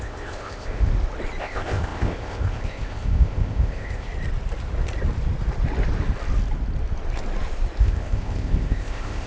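Wind buffeting the microphone with a heavy low rumble, over waves washing against jetty rocks.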